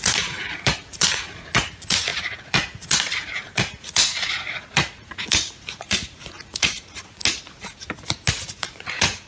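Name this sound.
banknotes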